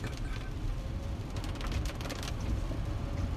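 Car cabin noise while driving in the rain: a steady low road rumble with scattered clicks and patter.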